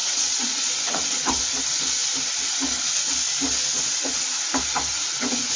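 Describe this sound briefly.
Onion and spice masala sizzling in hot oil in a non-stick kadhai as it is fried down. A steady hiss runs throughout, with a wooden spatula repeatedly scraping and tapping against the pan as it stirs.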